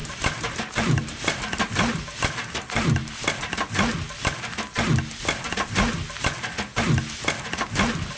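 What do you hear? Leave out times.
Rhythmic, industrial-style percussion.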